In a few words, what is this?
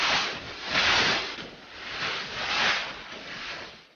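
hiss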